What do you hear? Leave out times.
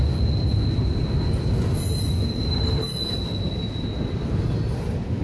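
Cars of a CSX intermodal freight train rolling past close by: a steady, loud rumble of steel wheels on rail.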